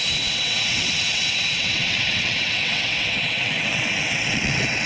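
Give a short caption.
Gulfstream G550 business jet's twin turbofans running at high thrust.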